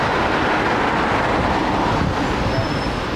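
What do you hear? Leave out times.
A bus drives past close by on the road.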